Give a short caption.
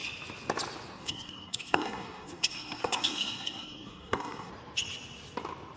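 A long tennis rally on a hard court.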